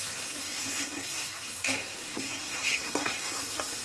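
Spice masala sizzling in oil in a metal karahi as it is fried down (the kasha stage), with a steel spoon stirring and scraping the pan. A few sharp clinks of the spoon against the pan stand out, loudest about two and three seconds in.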